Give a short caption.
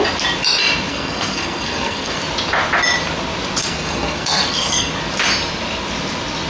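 Eating utensils clinking and scraping against ceramic plates as food is picked from them: a handful of sharp, irregular clinks.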